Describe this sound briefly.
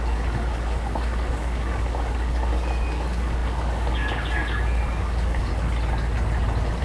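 Forest birds calling over a steadily flowing, babbling stream.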